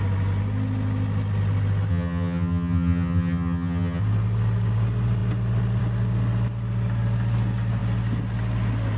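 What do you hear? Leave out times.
Case 580K backhoe's Cummins diesel engine running as the loader bucket pushes brush.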